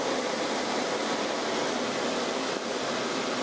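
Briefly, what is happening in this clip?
Light aircraft's piston engine and propeller running steadily in flight, heard from aboard the plane.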